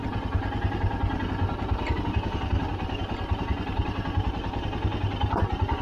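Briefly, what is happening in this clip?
Motorcycle running at low speed down a steep, rough mountain road, with a dense, flickering low rumble.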